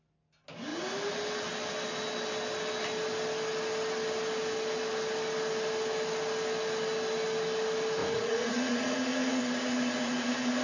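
Vacuum motor of a homemade vacuum former switching on about half a second in and spinning up to a steady whine. Near the end its pitch steps up slightly and a lower hum joins it as the heated plastic sheet is drawn down over the molds on the perforated table.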